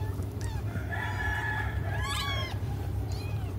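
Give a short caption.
Newborn kittens mewing: short, high-pitched, falling squeaks, repeated several times.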